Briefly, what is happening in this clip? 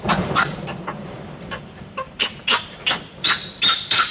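Young long-tailed macaque squealing.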